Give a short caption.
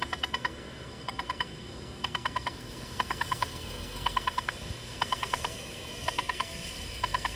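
Audible signal of a Singapore pedestrian crossing push-button unit.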